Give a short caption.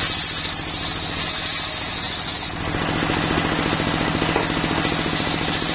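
Homemade engine-driven circular saw table running steadily, its blade cutting through coconut wood with a high hiss over the steady engine tone.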